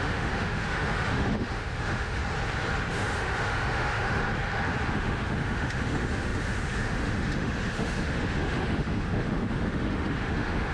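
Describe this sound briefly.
Steady wind noise buffeting the microphone of a camera on a racing bicycle moving at speed.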